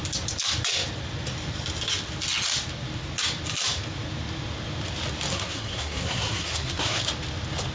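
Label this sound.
foil tape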